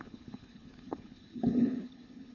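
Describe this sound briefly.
Underwater pool sound during an underwater hockey game: muffled bubbling bursts and scattered sharp clicks of sticks and puck on the pool bottom.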